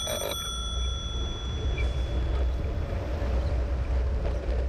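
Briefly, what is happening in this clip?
Bicycle handlebar bell rung in a quick run of three or four strikes.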